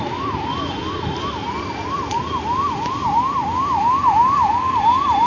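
A siren wailing in a fast, regular rising-and-falling yelp, about three cycles a second, growing louder in the second half.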